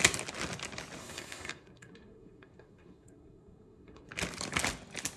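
Plastic bag of shredded mozzarella crinkling as the cheese is shaken out of it, stopping about one and a half seconds in. Another short burst of rustling and crinkling comes about a second before the end.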